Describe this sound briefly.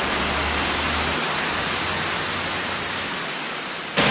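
Steady rushing of a shallow river, an even hiss of flowing water that fades slightly.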